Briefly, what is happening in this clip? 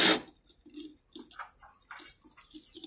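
Cordless drill spinning a glass hole saw against the wall of a glass jar, cooled with water, in two bursts.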